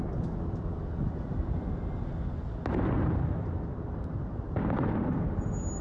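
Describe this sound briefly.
Aerial firework shells bursting.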